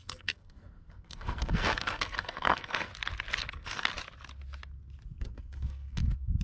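Plastic packaging crinkling and rustling as it is handled: a dense run of crackling for about three seconds starting a second or so in, then scattered single crackles.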